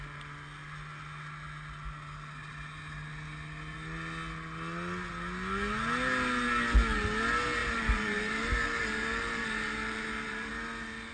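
Snowmobile engine running at a steady speed, then rising in pitch about halfway through and wavering up and down as the throttle is worked, with a few dull thumps; it fades out at the very end.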